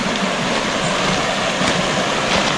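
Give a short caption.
Shallow river running over a pebbly riffle and small cascade: a steady rush of water that grows slightly louder, with a few faint clicks on top.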